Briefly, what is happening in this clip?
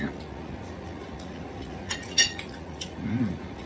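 Metal cutlery clinking against plates and bowls while eating, in scattered single clinks and a quick pair of them.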